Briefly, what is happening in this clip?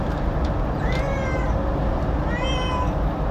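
A cat meowing repeatedly.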